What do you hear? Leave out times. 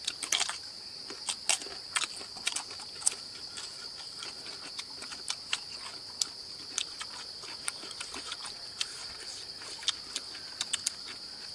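Close-up eating and chewing: frequent short smacks and crunches, over a steady high insect drone.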